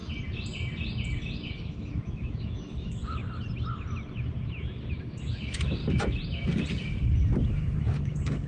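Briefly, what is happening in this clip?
Birds chirping over a low rumble of wind on the microphone.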